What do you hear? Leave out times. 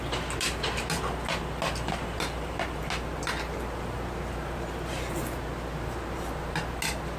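Eating sounds from a meal of jajangmyeon with a metal fork.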